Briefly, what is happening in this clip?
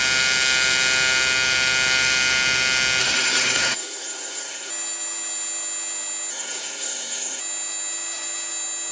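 Welding arc running on aluminum sheet, a steady buzzing hum that changes tone abruptly a few times as the welds go on.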